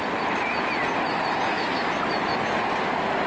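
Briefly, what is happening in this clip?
Steady rushing of a fast, high river flowing past the bank.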